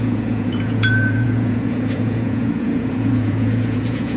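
Steady low hum, with a single small clink that rings briefly about a second in, and faint strokes of a paintbrush on watercolour paper near the end.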